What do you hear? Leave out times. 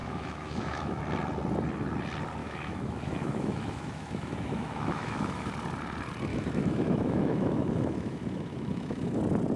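Single-engine propeller light aircraft climbing out.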